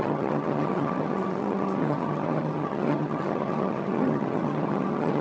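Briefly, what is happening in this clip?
Running noise heard inside the motor car of a JR East 205 series electric train: wheel-on-rail noise under a steady hum with a few held tones, slowly growing louder.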